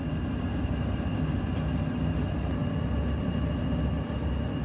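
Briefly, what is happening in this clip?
Steady machine drone of a plate-moulding press and its running motor.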